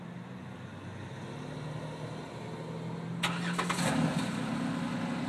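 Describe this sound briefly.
Jeep Wrangler JK's V6 through its stock exhaust.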